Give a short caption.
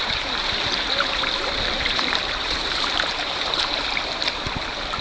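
Shallow creek running over rock, a steady rush of water with small splashes and drips as a seine net is worked in the water.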